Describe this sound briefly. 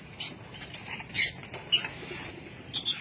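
A flock of sun conures and other small parrots screeching in many short, shrill calls that overlap at times.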